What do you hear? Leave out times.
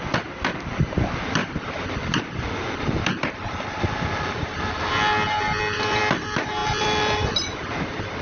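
Wooden mallet striking the handle of a steel chisel as it chops a mortise into a wooden plank.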